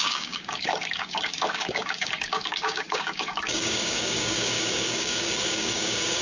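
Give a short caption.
Aerosol spray can with a straw nozzle spraying cleaner onto small metal reel parts in several bursts.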